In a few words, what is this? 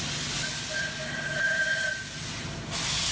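steam locomotive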